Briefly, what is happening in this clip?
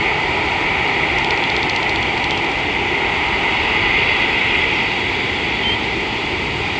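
Steady outdoor background noise, an even hiss strongest in the upper middle range.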